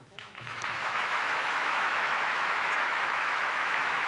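Large theatre audience applauding, the clapping swelling up within the first second and then holding steady.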